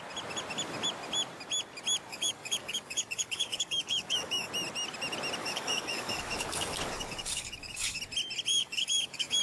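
Beach ambience: many birds chirping in quick, short, arched calls over a steady rushing wash of surf.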